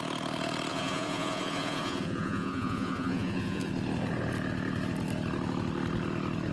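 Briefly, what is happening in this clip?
Stihl 066 two-stroke chainsaw idling steadily on the chainsaw mill after the cut, with a few light knocks of wood in between.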